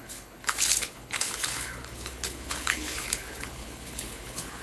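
Scattered crackling and rustling clicks, a cluster of sharper ones about a second in, over a low steady hum.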